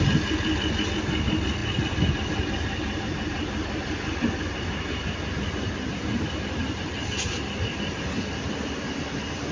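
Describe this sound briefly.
Passenger train carriages rolling slowly out of a station, the wheels clattering and knocking over the rail joints.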